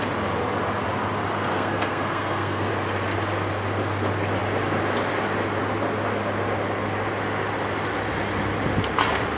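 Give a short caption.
Terex hydraulic crawler excavator's diesel engine running steadily under load with a low, constant hum while its sorting grab works in the roof beams.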